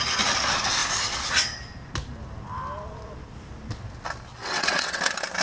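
Stunt scooter grinding along a metal handrail: a loud scrape of metal on metal for about two seconds, then a sharp clack as it lands. A second, rattling grinding scrape starts near the end.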